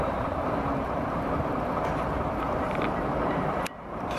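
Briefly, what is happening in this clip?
Liebherr LTM 1100-5.2 mobile crane's diesel engine running steadily under load while it hoists a suspended skip.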